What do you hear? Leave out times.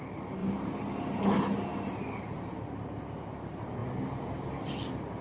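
Port machinery: a steady low engine rumble with a few clanks.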